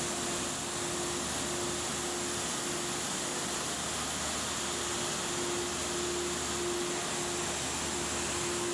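Delfin Zefiro 75 three-phase industrial vacuum cleaner running steadily at full suction: a loud, even rush of air with a steady hum.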